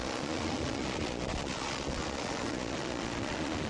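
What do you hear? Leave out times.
Ocean surf breaking and washing up a beach, mixed with wind buffeting the microphone in low rumbles.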